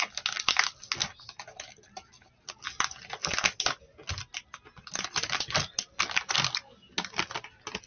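Close-up chewing and crunching of milk chocolate with almonds, in several bursts of crackly crunches. Near the end a foil candy wrapper crinkles.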